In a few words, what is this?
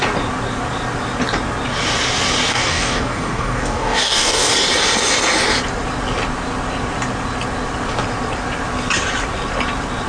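eating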